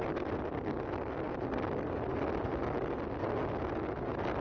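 Steady rushing wind noise on the microphone with a low rumble underneath, unbroken throughout.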